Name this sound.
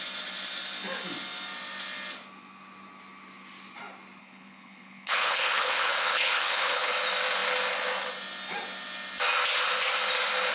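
starter motor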